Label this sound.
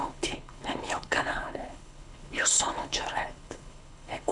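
whispering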